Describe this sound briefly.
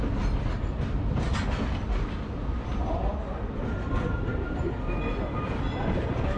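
Narrow-gauge steam train running, with a constant rumble and its wheels clicking over the rail joints.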